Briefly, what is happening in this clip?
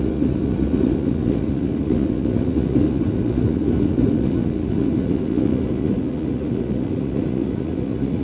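Steady jet airliner cabin noise beside the wing engine: the turbofan running and the airflow making an even rumble with a faint steady hum. The aircraft is descending on approach to landing.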